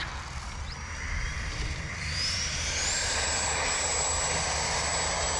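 Electric ducted fan of an RC jet dragster whining. Its pitch drops right at the start, then rises from about two seconds in to a high, steady whine that holds until near the end, as the fan pulls the car, stuck at the edge of the grass, back out.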